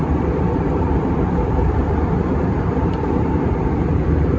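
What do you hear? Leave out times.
Steady low drone of an Airbus A321 airliner's cabin in cruise flight: engine and slipstream noise heard from inside the cabin.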